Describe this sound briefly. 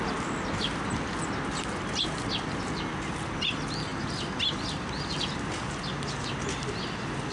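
Eurasian tree sparrows chirping: short, scattered chirps, a dozen or so, a few of them louder, over a steady background hiss.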